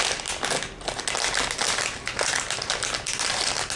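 A child's hands crinkling a blind-bag toy packet as it is pulled open: a dense, irregular run of crackles, loudest right at the start.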